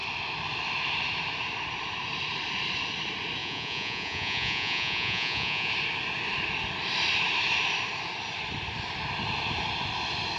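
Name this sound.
jet airliner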